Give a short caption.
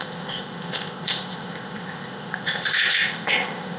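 Spoon clinking and knocking against a ceramic mug while an egg yolk is separated from the white, in scattered single knocks.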